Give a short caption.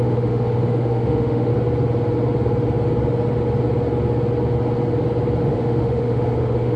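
Steady low mechanical hum, with a fainter higher tone held over it.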